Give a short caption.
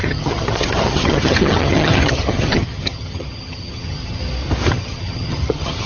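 Rummaging in a dumpster.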